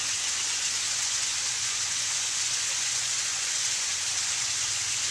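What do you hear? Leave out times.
Small waterfall, thin streams of water falling over layered rock ledges and splashing into a shallow pool.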